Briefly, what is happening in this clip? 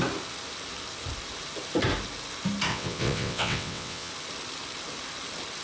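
Ground beef sizzling faintly in a cast iron skillet.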